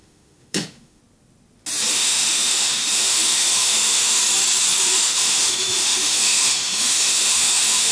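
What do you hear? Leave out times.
Lego Technic walking machine's electric motors and plastic gear train running with a steady whir and fine clatter as its legs step on wet glass.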